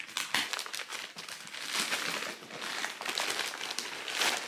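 Plastic courier mailer bag being torn open and crumpled off a cardboard box: a dense run of crinkling and crackling that tails off near the end.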